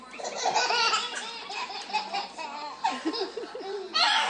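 Baby boys belly-laughing in repeated bursts, the last burst near the end the loudest.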